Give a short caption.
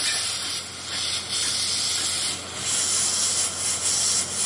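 Gas torch hissing steadily as its flame heats the tip of a steel hydraulic-breaker chisel.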